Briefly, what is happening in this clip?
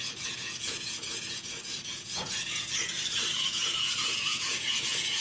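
Knife blade being stroked back and forth on a wet medium-grit (700) whetstone, a continuous scraping rasp, the edge pulled across the stone under pressure to raise a burr on the knife's back side.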